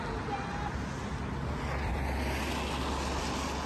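Road traffic on a wet road: a vehicle going by, its engine rumble and tyre hiss swelling about two to three seconds in.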